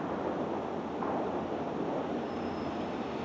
London, UK - Fireworks 05 November
Fireworks recording on 05 November around 19:30; recorded with Roland R44e + USI Pro.